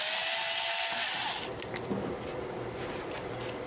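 Cordless electric screwdriver running for about a second and a half as it backs out the screw holding the controller card's bracket to the chassis, then a few light clicks as the parts are handled.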